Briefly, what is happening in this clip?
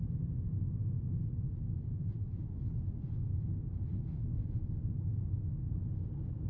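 Steady low engine and road rumble heard inside a Volkswagen car's cabin while it drives, easing a little in loudness now and then.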